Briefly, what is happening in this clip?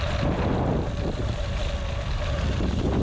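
Wind buffeting the microphone of a camera travelling along a rough hillside track.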